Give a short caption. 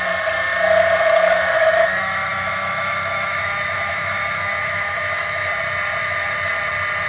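Small hobby mini lathe's electric motor running with a steady whine while the tool cuts a workpiece turning in the chuck.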